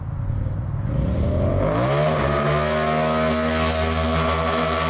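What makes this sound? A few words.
UTV engine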